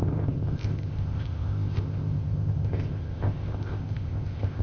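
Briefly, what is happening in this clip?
A boat engine drones steadily underneath, with scattered light clicks and knocks from a big conventional fishing reel as it is cranked against a hooked fish.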